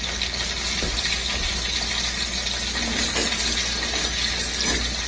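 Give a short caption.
Two steaks searing in a crowded frying pan heated to its smoke point, sizzling steadily.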